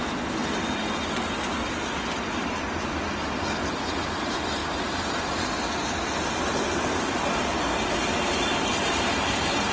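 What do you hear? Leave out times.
BR Standard Class 7 'Britannia' 4-6-2 steam locomotive 70013 Oliver Cromwell rolling into a station with its train, steam hissing. The sound grows steadily louder as the engine approaches and passes close by.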